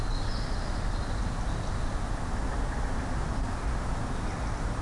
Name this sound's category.
Soundscapes > Nature